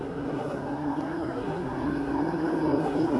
Soundscapes > Urban
voice 14-11-2025 2 tram
Rattikka, Tram, TramInTampere